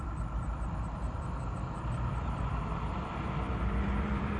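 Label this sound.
vehicle engine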